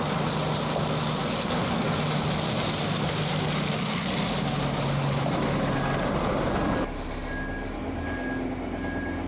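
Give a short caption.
Diesel buses running and pulling through a wet bus station, over a steady hiss of rain and tyres on the wet road.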